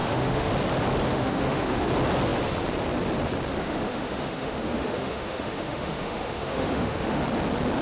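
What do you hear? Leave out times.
Onboard sound of a large electric-powered RC model Piper PA-18 in flight: a loud rush of wind over the airframe and camera, with a steady hum from the electric motor and propeller.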